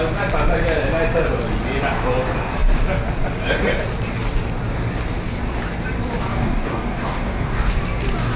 Zhentai St., Luodong Township - walking in the Street
walking in the Street, walking in the Night Market, Traffic Sound
Yilan County, Taiwan, 27 July 2014